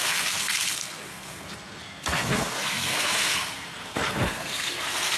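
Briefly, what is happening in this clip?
Water splashing and rushing alongside a moving boat, with four louder splashes as dogs jump off the bow into the river.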